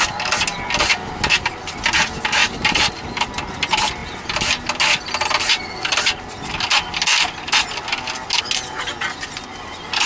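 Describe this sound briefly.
Scattered sharp clicks and knocks of plastic and loose screws as the rear plastic cover of an LG 55UJ632T LED TV is unscrewed and lifted off.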